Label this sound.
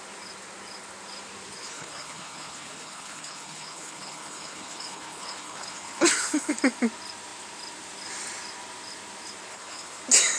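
insect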